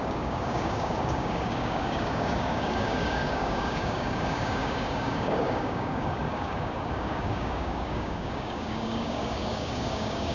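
City street traffic: buses and cars passing, with a steady low rumble and a faint whine near the end.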